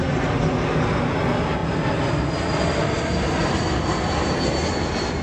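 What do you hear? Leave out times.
Airplane flying over: a loud, steady engine roar with a thin high whine that slowly drops in pitch as it passes.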